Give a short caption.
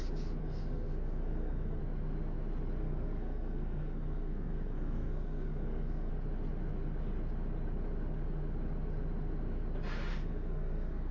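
Volvo B7RLE bus's seven-litre six-cylinder diesel running steadily, heard from inside the saloon.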